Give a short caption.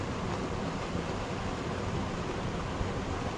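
Brook water pouring out of a corrugated metal culvert and splashing into the pool below: a steady rushing of falling water.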